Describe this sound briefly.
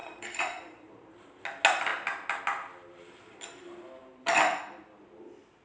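Metal spoon clinking and scraping against a glass mixing bowl while stirring a thick chocolate mixture. It gives a run of sharp clinks.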